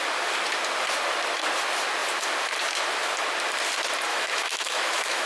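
Steady background hiss with a few faint, scattered clicks and rustles from a cloth wiping the rim of a metal tin.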